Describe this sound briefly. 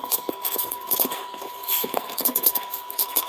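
Alcohol prep pad wiped over a phone's glass screen in a plastic installation tray, cleaning it: irregular scratchy rubbing with many sharp little clicks.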